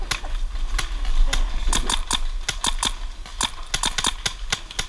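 Paintball markers firing: a run of sharp, irregularly spaced pops, about three to five a second, over a low steady rumble.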